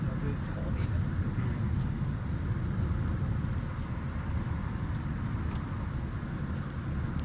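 Steady, deep rumble of a moving car heard from inside the cabin: road and engine noise at cruising speed.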